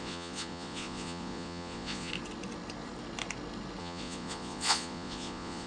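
Light crinkling and ticking of folded paper being handled as the pleated paper wings of an accordion-folded butterfly are spread open, with one sharper crackle about four and a half seconds in.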